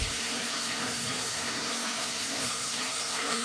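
Steady, even rasping of sanding on a white mini boat hull. A short low thump comes right at the start.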